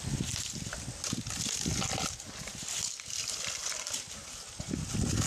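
An adult elephant pulling and chewing leafy grass fodder: rustling and crunching of the stalks, with a few sharp crackles in the first three seconds.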